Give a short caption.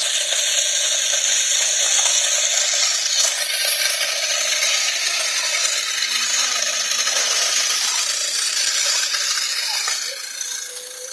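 Homemade miniature threshing machine running on a small electric motor, its toothed drum rattling and clattering steadily as grain goes through.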